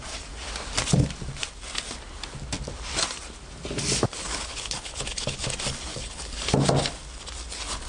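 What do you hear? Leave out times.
Hands working on the metal parts of an opened vintage Wahl hair clipper: scratching, scraping and small clicks as a screwdriver works the blade screws and the blade is taken off, with crinkling paper and a few sharper knocks as parts are set down.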